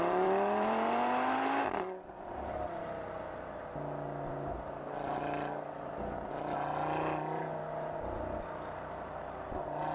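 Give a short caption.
Stock 2018 Audi TT RS's turbocharged five-cylinder engine through its sport exhaust with the valves open, heard at the tailpipes.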